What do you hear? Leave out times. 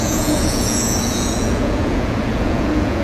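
N700A-series Shinkansen train moving slowly along the platform as it pulls out of the station, a steady low rumble.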